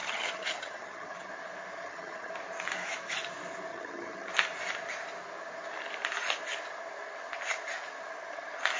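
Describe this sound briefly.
Freshly sharpened Zwilling kitchen shears snipping through paper to test the edge.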